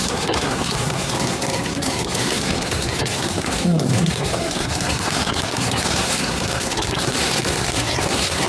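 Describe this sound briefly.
Hail mixed with rain drumming on a car's roof and glass, heard from inside the cabin as a dense, steady patter of fine clicks.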